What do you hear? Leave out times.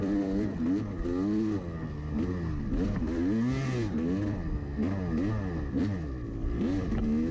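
Yamaha YZ250 two-stroke dirt bike engine, heard from on the bike, revving up and falling back over and over as the rider works the throttle and gears.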